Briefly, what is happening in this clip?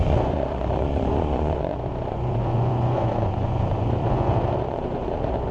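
Small motor scooter engine running as it rides along at low speed, its pitch rising and falling gently with the throttle.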